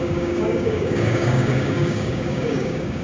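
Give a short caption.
Container freight train hauled by an electric locomotive passing through at speed.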